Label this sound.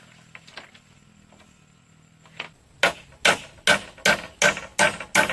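wood chopping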